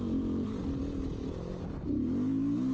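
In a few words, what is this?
motorcycle engine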